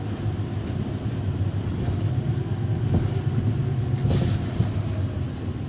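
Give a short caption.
Inside a 2012 NABI 40-SFW transit bus under way, with its Cummins ISL9 diesel engine running as a steady low rumble, the climate system off.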